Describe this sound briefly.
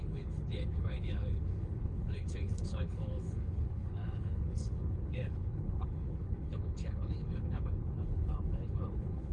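Steady diesel engine and road noise inside the cabin of a Citroen Dispatch van with a 1.6 BlueHDi 115 four-cylinder turbodiesel, driving along an open road.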